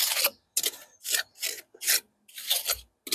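Steel trowel scraping and spreading lime mortar across the top of a brick in a run of short rasping strokes, about two a second.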